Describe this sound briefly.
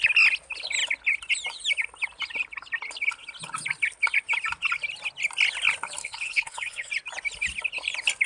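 A flock of young chickens calling constantly, many overlapping high-pitched peeps and clucks.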